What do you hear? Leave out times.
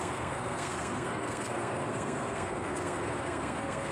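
Steady high-pitched insect trilling over a low outdoor hiss, with a few faint clicks.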